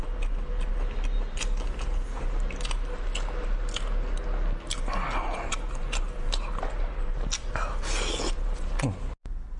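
Close-miked chewing and biting of meat, with many short wet mouth clicks and smacks. The sound cuts out for an instant about nine seconds in, and then the biting goes on, into roast chicken.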